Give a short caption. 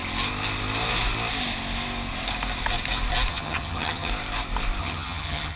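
Motocross dirt bike engine revving up and down as it is ridden hard, the pitch rising and falling with the throttle and gear changes.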